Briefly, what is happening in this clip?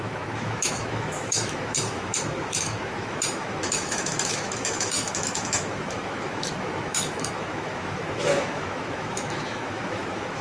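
Metal cutlery clinking and scraping on a ceramic plate while noodles are picked up.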